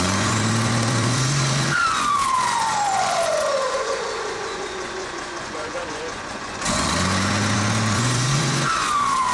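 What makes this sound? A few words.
turbocharger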